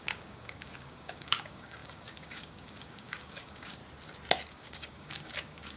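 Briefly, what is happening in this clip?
Staffordshire bull terrier cross chewing a rawhide bone: an irregular, continuous run of crunching and clicking from her teeth on the hide, with a few much louder sharp cracks.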